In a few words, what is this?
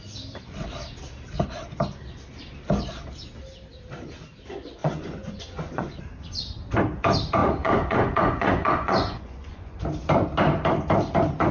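knife chopping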